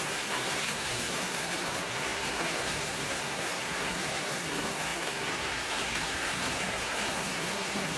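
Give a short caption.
Container freight train wagons rolling past close by: a steady, unbroken noise of steel wheels running on the rails.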